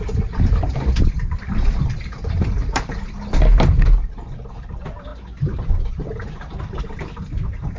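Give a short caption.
Water sloshing and lapping against a small boat's hull in uneven surges.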